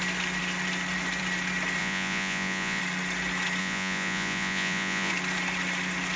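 Pulper running steadily, its central rotor churning and breaking up paper pulp at 12% consistency. A loud, even hum with a thin high whine above it.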